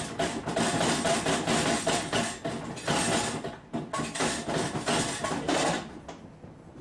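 Clattering, knocking and scraping on a small electric popcorn machine's pot as popcorn stuck inside is worked loose, a dense run of knocks and rattles that eases about five and a half seconds in, with a few more knocks near the end.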